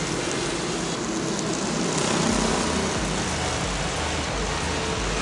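Stick-welding arc burning a 3.2 mm electrode, powered by a JACPRO ARC 200F mini inverter welder: a steady sizzle.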